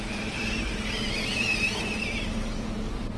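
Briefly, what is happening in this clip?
Small brushed electric motor and gears of a 1/24-scale Axial SCX24 RC crawler whining, the pitch wavering up and down as the throttle changes while it climbs, over a steady low hum.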